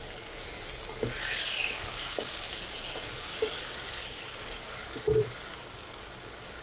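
Wooden spatula stirring thick fish masala in a kadai, with a few light knocks of the spatula against the pan. A soft sizzle of the frying masala rises about a second in and fades out about three seconds later.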